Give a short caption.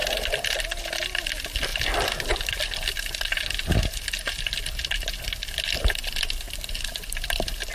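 Underwater ambience picked up by a camera in its waterproof housing: a steady watery hiss and low rumble, scattered with many sharp small clicks and crackles.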